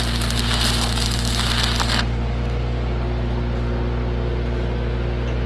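Stick (shielded metal arc) welding arc crackling and hissing on a steel handrail, cutting off suddenly about two seconds in as the rod is pulled away and the arc breaks. A steady low engine hum continues underneath throughout.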